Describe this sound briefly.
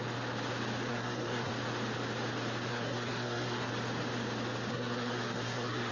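Commercial kitchen exhaust hood fan running: a steady rushing noise with a constant low hum.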